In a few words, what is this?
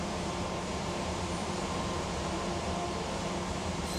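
machinery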